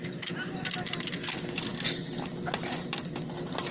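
About eight sharp clicks and taps of small hard objects at irregular intervals, the loudest about half a second in and near the end, over a steady low hum.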